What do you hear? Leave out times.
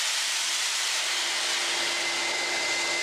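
Interskol PU-32/1200 wet/dry vacuum running with a steady rush of suction, started automatically by the power tool plugged into its socket.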